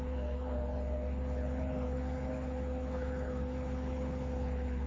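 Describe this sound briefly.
JCB 135 skid steer loader's diesel engine running steadily, heard from inside the cab.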